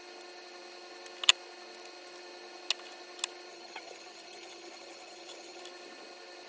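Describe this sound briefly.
Light plastic clicks and knocks from handling a DMT DuoSharp diamond bench stone and its plastic base while fitting them together.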